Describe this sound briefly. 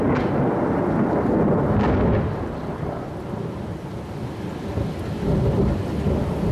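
Steady rain falling.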